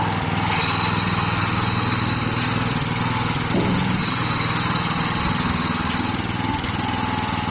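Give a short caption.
Petrol engine of an MB-2 walk-behind tractor running steadily under load as it pulls a potato planter along a furrow.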